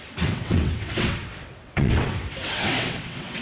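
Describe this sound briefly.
Bodies, knees and hands hitting foam puzzle mats during an aikido ikkyo takedown.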